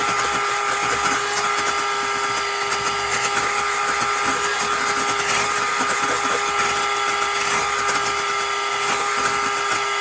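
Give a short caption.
Electric hand mixer running steadily with a whine as its beaters whip cream in a stainless steel bowl.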